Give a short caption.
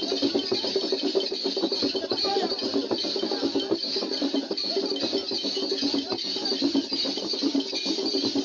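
Dance rattles and jingles shaken continuously in a dense clinking wash, with a crowd's voices underneath.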